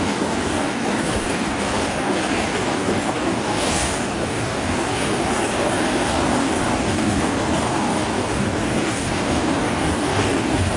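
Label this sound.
freight train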